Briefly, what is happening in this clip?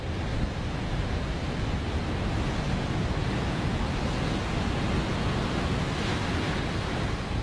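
Heavy surf breaking over rocks: a continuous rush of crashing waves and foaming white water, with a deep rumble underneath.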